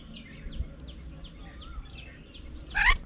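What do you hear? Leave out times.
Garden birds calling.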